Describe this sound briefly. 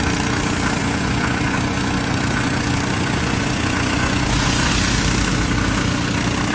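An engine running steadily under a constant rushing hiss, with a low hum.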